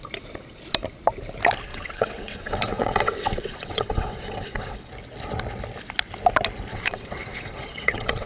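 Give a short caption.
Water sloshing and splashing, with scattered sharp knocks and clicks at uneven intervals.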